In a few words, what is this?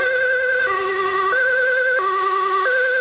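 ambulance siren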